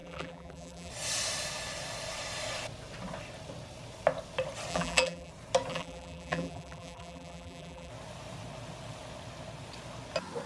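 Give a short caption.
Clam and shrimp meat sizzling in oil in a nonstick pot while being stirred with a spatula.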